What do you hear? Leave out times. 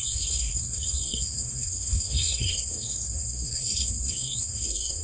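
Baby birds in a nest chirping in quick, short calls, over a steady high drone of insects.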